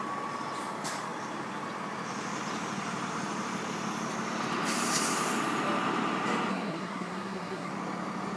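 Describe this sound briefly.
Fire engine and ambulance diesel engines idling steadily.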